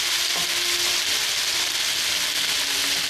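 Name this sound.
frying pan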